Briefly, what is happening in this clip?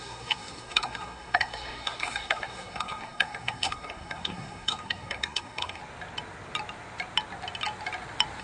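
Chimes tinkling in many small, irregular pings.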